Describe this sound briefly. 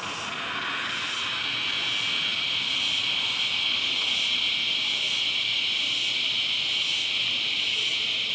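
Chorus of insects.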